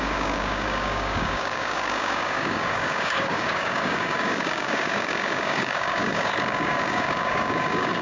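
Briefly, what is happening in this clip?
Ford 6600 tractor's three-cylinder diesel engine running steadily under load as it pulls a disc plough through the soil.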